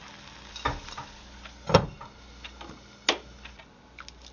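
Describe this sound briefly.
Spinach batter sizzling in a lightly oiled frying pan on a gas hob.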